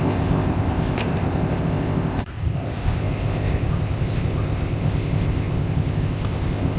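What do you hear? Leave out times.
Steady low rumble of an airliner cabin in flight, the jet engines and airflow heard from inside, broken off abruptly several times where short clips are cut together.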